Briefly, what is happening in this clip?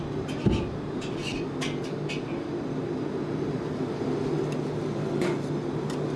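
A steady low mechanical drone of kitchen equipment, with short scrapes and clicks from a metal spatula working oil over a giant dosa on a hot griddle.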